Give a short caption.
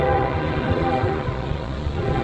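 Diesel freight locomotive's air horn sounding long chords over the low rumble of the train rolling past a grade crossing.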